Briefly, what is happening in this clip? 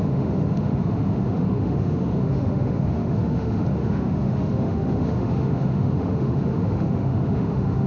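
Steady jet airliner cabin noise on approach, the engines and airflow running at an even level, heard from a window seat with the flaps extended.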